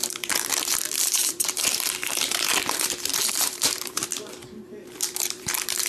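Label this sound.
foil wrapper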